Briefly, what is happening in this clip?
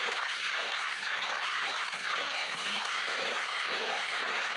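Whole freshwater marsh snails being ground in a stone mortar with a hand-held stone: a dense, continuous crunching and crackling of shells breaking, wet with a little water.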